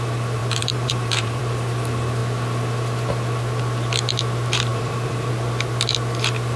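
Three short bursts of small, sharp clicks from hand craftwork on a paper-towel mask, about a second in, just past four seconds and around six seconds, over a steady low hum.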